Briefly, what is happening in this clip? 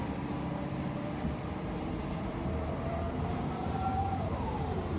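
City transit bus heard from inside as it accelerates.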